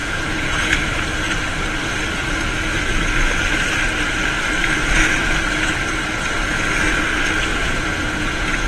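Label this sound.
river water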